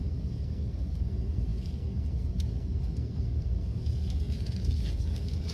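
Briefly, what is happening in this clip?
Cabin noise inside an Airbus A330-300 taxiing: a steady low rumble.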